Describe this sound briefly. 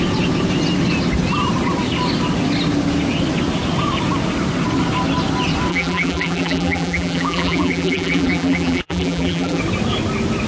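Birds chirping and calling, many short high chirps in quick runs, over a steady low background rush of outdoor ambience.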